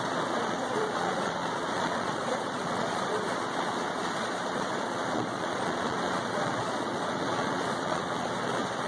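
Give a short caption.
River at flood stage: fast, swollen whitewater rapids rushing in a loud, steady, unbroken noise.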